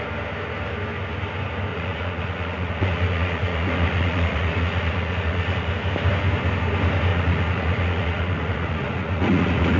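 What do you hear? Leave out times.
Pakistan Railways GMU-30 diesel locomotive 4717 approaching, its engine running with a steady low hum that grows louder.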